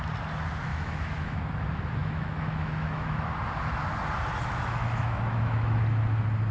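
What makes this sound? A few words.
engine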